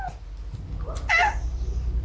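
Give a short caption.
Ragdoll cat meowing insistently for attention and cuddles: about nine meows in a row, some short and clipped, some drawn out, the last one falling in pitch.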